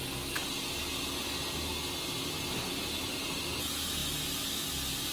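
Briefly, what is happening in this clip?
Steady industrial machinery noise of a steel rolling mill: an even hiss over a low hum.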